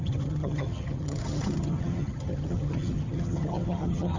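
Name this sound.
wind and water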